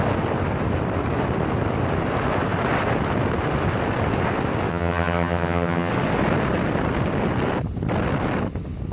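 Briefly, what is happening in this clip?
Wind buffeting the microphone over the steady run of a tow boat's engine and the rush of its wake.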